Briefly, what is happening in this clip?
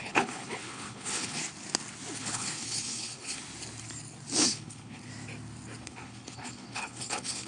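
Yellow Labrador retrievers panting while they play.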